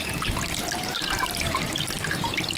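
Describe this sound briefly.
Shallow stream trickling faintly and steadily, a continuous patter of tiny splashes and drips.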